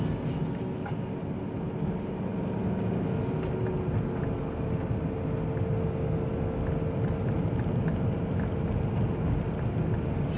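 Car driving along a narrow country lane, its engine and tyre noise heard from inside the cabin as a steady low rumble with small ticks from bumps in the road surface.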